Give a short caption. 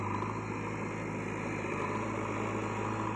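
JCB backhoe loader's diesel engine running under load as the machine pushes and levels soil with its front bucket.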